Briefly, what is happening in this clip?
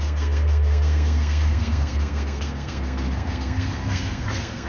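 Wet sandpaper scrubbing back and forth over the black plastic of a motorcycle top case, a steady rasping hiss, as its scratches are sanded out.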